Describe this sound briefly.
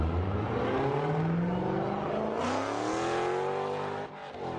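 Camo-wrapped muscle car doing a burnout.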